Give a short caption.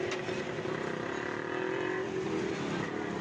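Katlama flatbread deep-frying in a wide karahi of hot oil, bubbling and sizzling steadily, against the running drone of a motor vehicle engine.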